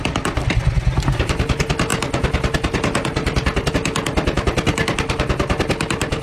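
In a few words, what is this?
power hammer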